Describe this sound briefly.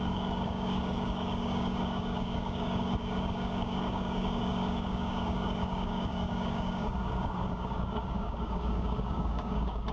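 Exhaust of a stock Ford 460 big-block V8 with Hedman headers and dual 2-1/2" pipes through Thrush Welded mufflers, heard from under the moving truck: a steady engine drone with road noise.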